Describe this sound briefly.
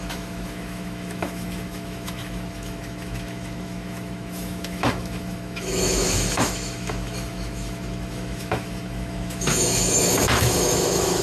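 One-transistor regenerative radio receiver being tuned: a steady low hum from its speaker.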